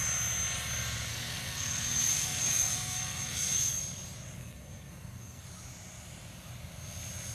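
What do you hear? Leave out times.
Radio-controlled scale MD500D model helicopter flying, with rotor chop and a steady high motor whine.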